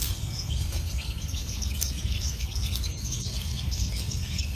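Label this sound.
birds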